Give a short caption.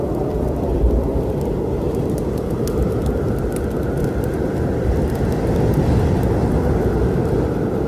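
Storm wind rumbling steadily, with howling gusts that rise and fall in pitch, over the scattered sharp pops and crackles of a wood fire.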